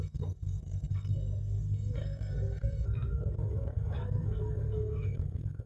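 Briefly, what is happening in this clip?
Light clicks and scrapes of a metal spoon on a ceramic plate and bread as sauce is spread.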